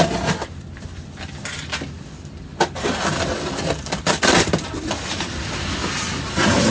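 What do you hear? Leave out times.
Cardboard box being opened by hand.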